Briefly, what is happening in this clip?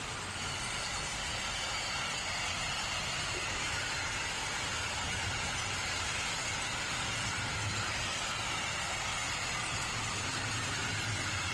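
A freight train of covered wagons passing at speed.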